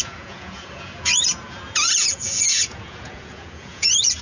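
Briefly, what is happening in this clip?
Small kittens mewing.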